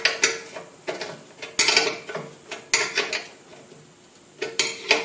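Metal clinks and light scrapes as the adjustable spark guard of a bench grinder is slid and set against the wheel housing by hand. They come in several bunches over about five seconds, some leaving a short metallic ring.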